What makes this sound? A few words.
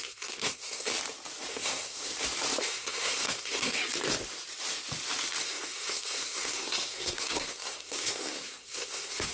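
bubble wrap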